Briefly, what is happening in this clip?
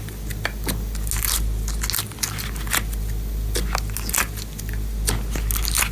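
Small pieces being pressed and popped out of a soft silicone heart-shaped mould.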